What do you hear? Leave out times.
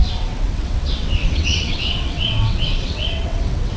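Small birds chirping rapidly and repeatedly over a steady low rumble.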